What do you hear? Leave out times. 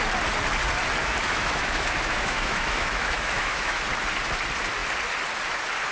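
Theatre audience applauding.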